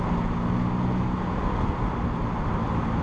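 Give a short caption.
Chevrolet Camaro driving on a winding road, heard from a camera mounted on the car's flank: a steady rush of road and wind noise over the engine, whose pitch drops and climbs again several times with the throttle.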